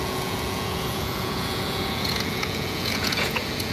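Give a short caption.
Hitachi tracked hydraulic excavator's diesel engine running steadily under load as the machine tracks into a shallow sandy river, with scattered short knocks.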